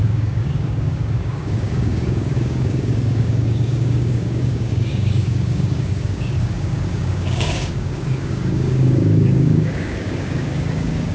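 Low rumble of a motor vehicle running close by. It swells slightly and then drops away about ten seconds in, with one brief sharp noise shortly before.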